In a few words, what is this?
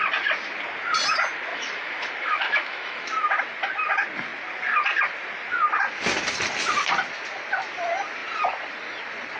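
poultry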